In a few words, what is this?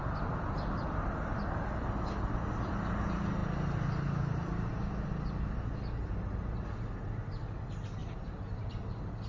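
traffic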